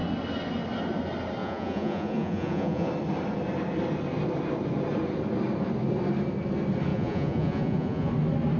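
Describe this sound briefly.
Twin jet engines of an Airbus A321 airliner running at taxi power: a steady rush with a faint high whine.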